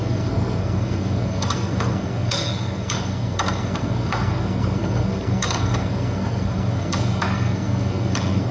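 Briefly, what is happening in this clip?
Irregular sharp metal clicks and ticks of a wrench being worked on the rear axle nut of an electric scooter's hub motor, over a steady low hum.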